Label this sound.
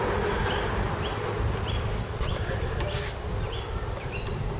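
animal chirp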